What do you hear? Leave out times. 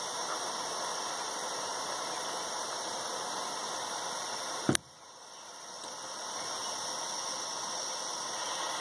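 Soldering torch flame hissing steadily while it heats a brass shower valve and copper pipe joint for soldering.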